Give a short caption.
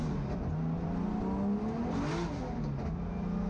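BMW E46 drift car's engine heard from inside the stripped, caged cabin.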